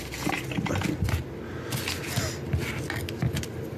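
Irregular small clicks, knocks and rustles of handling close to the microphone, with no steady tone among them.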